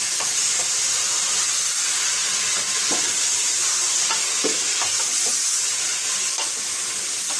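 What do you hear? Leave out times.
Pieces of meat sizzling loudly in hot oil in a pressure cooker as they are browned, with a wooden spoon stirring them and knocking faintly against the pot now and then.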